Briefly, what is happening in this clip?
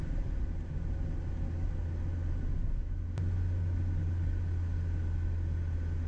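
Steady low engine and road rumble of a Mazda Roadster RF being driven.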